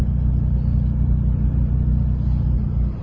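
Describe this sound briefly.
Hyundai i30 N's turbocharged four-cylinder engine idling steadily, heard from inside the cabin.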